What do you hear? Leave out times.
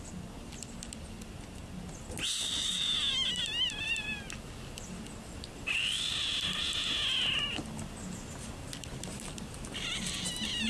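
Yorkiepoo puppy, about seven weeks old, whining.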